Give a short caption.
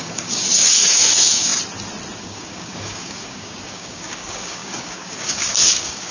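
Hobby knife blade drawn through paper along a steel ruler.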